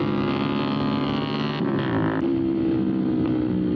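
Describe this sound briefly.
Bajaj Pulsar NS200's single-cylinder engine through an aftermarket slip-on exhaust, heard from the rider's seat while riding.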